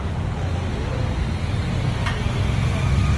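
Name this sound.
car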